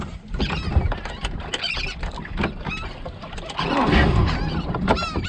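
Knocks and clatter of handling gear on a small fiberglass boat, with wind buffeting the microphone. Near the end, gulls give a run of quick, repeated calls.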